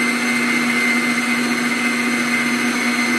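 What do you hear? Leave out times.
Mondial stand mixer running steadily at one speed, its motor giving a constant hum with a high whine as the whisk beats a liquid strawberry ice-cream mixture in the steel bowl.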